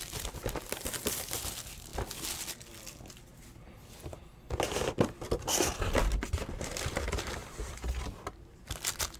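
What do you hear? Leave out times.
Plastic wrap crinkling and tearing in irregular bursts, with cardboard handled and a few sharp clicks, as a sealed box of trading-card packs is unwrapped and opened.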